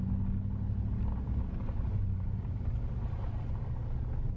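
A vehicle driving slowly over a bumpy road: a loud, steady low rumble of engine and tyres.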